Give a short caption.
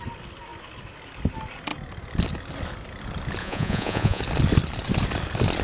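Riding noise of an electric bicycle: wind and road rumble on a handlebar-mounted microphone, with many irregular knocks and rattles from the handlebars, which have come loose.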